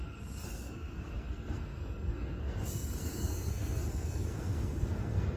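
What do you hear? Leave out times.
NYC Subway R179 train pulling out of an elevated station, its wheels rumbling on the rails under a high steady squeal that holds for most of the time.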